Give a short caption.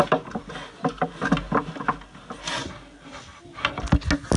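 Irregular rustling, clicks and knocks of handling close to the microphone.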